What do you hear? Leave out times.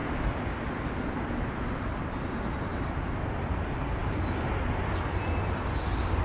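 Steady low rumble of wind buffeting the microphone.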